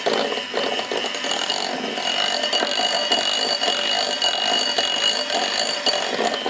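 Electric hand mixer running at low speed, its beaters churning through thick chocolate cake batter in a glass bowl, with a steady high-pitched whine over the rattle.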